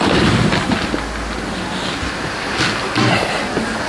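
Things being handled and shifted on a tabletop: rustling and light clatter in the first second, then a single sharp knock a little after three seconds.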